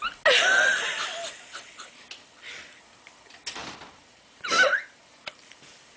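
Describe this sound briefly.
A woman crying with emotion: breathy, wheezing sobs that break into short, high-pitched crying cries.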